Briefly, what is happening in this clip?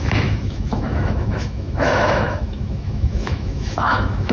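Several sharp, separate pops of a spine cracking under the weight of someone standing and stepping on the back of a person lying face down. Short breathy exhalations from the person being pressed come in between.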